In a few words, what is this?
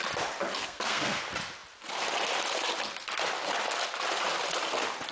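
drywall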